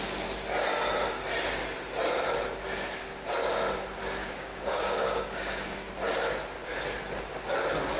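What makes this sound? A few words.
breathing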